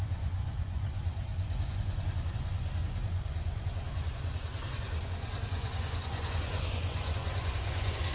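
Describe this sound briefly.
A steady low rumble, like an engine idling, holding at an even level.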